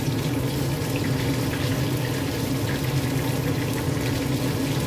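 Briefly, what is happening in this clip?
Cornstarch-coated chicken pieces sizzling steadily in hot oil in a wok, with a steady low hum underneath.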